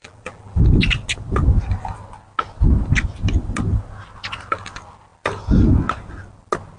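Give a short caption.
Pickleball dinking rally.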